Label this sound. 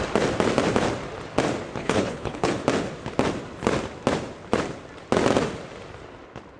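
fireworks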